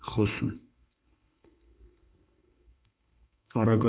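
A man's voice reading aloud in Armenian: one short word, then a pause of about three seconds with almost nothing to hear, then the reading resumes near the end.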